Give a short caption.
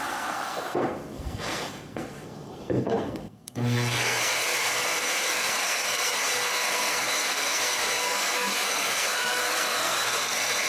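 Domino joiner cutting mortises in red oak. A few light taps and clicks come first.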